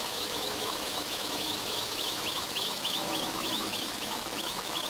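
Outdoor ambience over a steady hiss, with an unseen animal's call: short, high, falling chirps repeated about three times a second.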